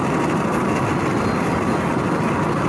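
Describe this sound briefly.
Steady road and wind noise of a car driving, heard from inside the cabin.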